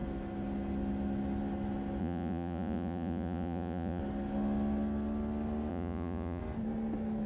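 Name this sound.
motorcycle engine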